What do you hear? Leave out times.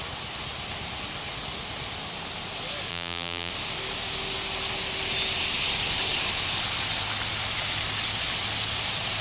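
Vehicles driving slowly through floodwater on a road, a steady wash of water and traffic noise.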